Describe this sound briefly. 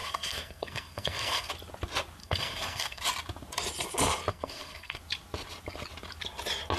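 Close-up eating sounds of jajangmyeon black bean noodles.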